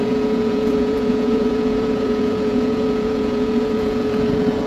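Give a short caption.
Small electric fan motor running inside a homemade bucket air cooler: a constant hum with one clear steady tone.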